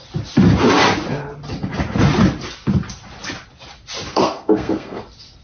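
A large cardboard box being handled and shifted on a desk: a sharp knock about half a second in, then several shorter bumps and scrapes of cardboard.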